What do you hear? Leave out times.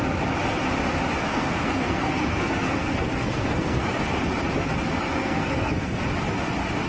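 CFL electric trains running through a station.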